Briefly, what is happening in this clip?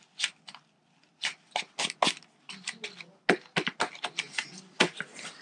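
Paper rustling and crinkling with irregular sharp taps as a hand presses and rubs a glued paper dog cut-out onto a cardstock box.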